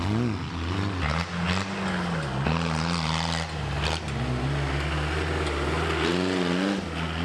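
Tractor diesel engines running under load, their pitch rising and falling as they rev, with a few sharp knocks through the noise.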